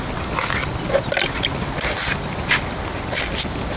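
Fresh white coconut meat being snapped into chunks by hand and dropped into a water-filled blender jar: a series of short, scattered snaps and small plops.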